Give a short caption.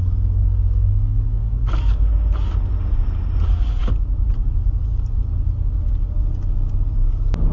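Car driving along a road, heard from inside the cabin: a steady low rumble of engine and tyres.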